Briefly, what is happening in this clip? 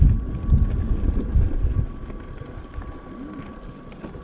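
Wind buffeting the microphone of a handlebar-mounted action camera over the rumble and rattle of an electric mountain bike rolling down a rough dirt singletrack.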